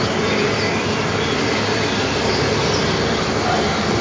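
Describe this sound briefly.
A didgeridoo played as one steady, unbroken drone.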